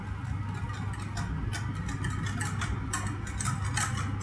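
Wire whisk stirring a thick roux paste in a stainless steel saucepan, its wires clicking and scraping against the pot in rapid, irregular ticks, over a steady low hum.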